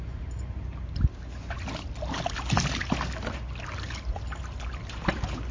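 Golden retriever pawing and splashing water in a plastic kiddie pool, the splashing heaviest about one and a half to three seconds in.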